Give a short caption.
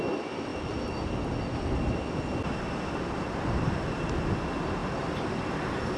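Jet airliner engine noise.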